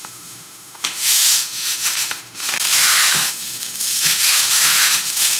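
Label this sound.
frying food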